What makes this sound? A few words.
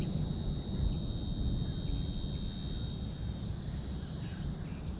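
insects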